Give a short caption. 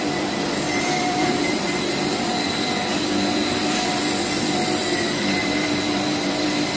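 Machinery of a steel-wire-reinforced PE pipe production line running steadily: a constant whir with several steady humming tones from its motors and drives.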